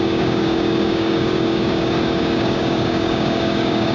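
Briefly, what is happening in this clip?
2015 Yamaha R1M's crossplane inline-four engine running through an Akrapovic exhaust at a steady engine speed, its pitch drifting only slightly, over a steady rushing noise.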